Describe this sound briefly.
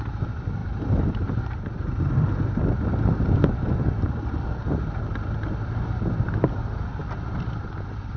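BMW GS Adventure motorcycle engine running steadily at low speed on a rough dirt track, with frequent knocks and rattles from the bumps and wind buffeting the microphone.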